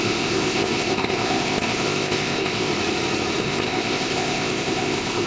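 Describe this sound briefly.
Airbrush hissing steadily as it sprays paint, over a constant low hum.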